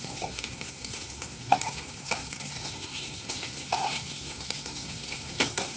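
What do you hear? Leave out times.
Dried salted fish (tuyo) frying in hot oil in a pan: a steady sizzle and crackle, with a few sharp clicks as metal tongs lift the fish pieces out.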